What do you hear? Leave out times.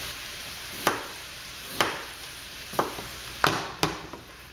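Ground beef sizzling in a skillet while a wooden spoon knocks and scrapes against the pan, breaking up and stirring the meat, about a dozen knocks.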